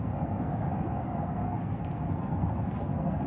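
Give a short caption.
Steady road and engine noise inside a moving car's cabin.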